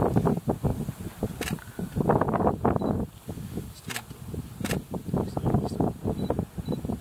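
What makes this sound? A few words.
camera shutter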